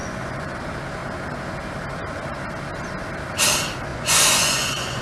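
A diesel railcar engine runs steadily. About three seconds in come two loud, short blasts of compressed-air hiss from the air brakes, released as the railcar gets ready to move off.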